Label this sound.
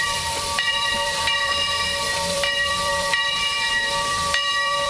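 steam locomotive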